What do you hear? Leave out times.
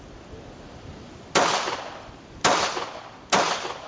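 Polish P-64 pistol firing 9x18mm Makarov rounds, seven shots.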